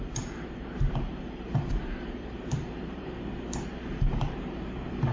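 Computer mouse clicking: several separate short clicks, some with a soft low thump, as vertices are picked and dragged in the modelling software.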